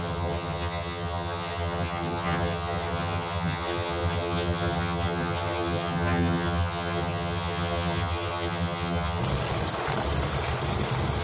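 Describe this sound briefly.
Chicken and tomato masala sizzling steadily in oil in a frying pan.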